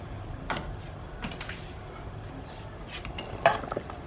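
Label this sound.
simmering sauce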